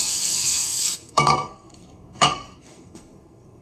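Aerosol nonstick cooking spray hissing into a metal bundt pan, cutting off about a second in. Then two sharp metallic clanks about a second apart as the pan is set down on the counter.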